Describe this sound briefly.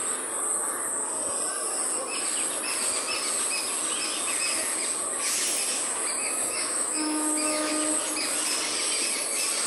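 Steady high-pitched drone of insects such as cicadas or crickets, with faint outdoor background noise.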